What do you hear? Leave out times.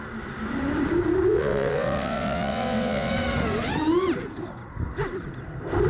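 Brushless motors and propellers of an iFlight Nazgul5 5-inch FPV quadcopter on 4S, whining in pitch. The pitch rises and falls over and over as the throttle is punched and chopped, with several short dips where the throttle is cut.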